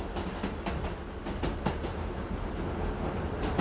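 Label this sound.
train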